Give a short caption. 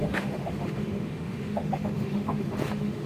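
Hens clucking now and then over a steady low hum, with scattered light clicks and knocks.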